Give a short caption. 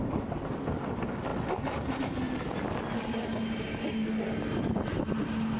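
Motorboat running at speed over choppy water, a steady engine hum under heavy wind on the microphone and rushing water.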